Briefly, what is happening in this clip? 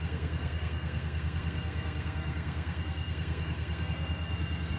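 Diesel locomotive engine idling close by.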